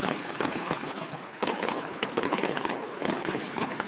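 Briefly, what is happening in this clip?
Fireworks finale.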